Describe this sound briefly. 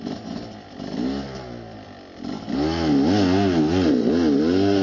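Enduro dirt bike engine revving in short blips.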